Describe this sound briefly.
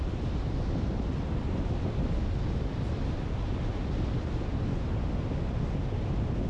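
Wind buffeting the microphone with a steady low rumble, over the continuous wash of ocean surf.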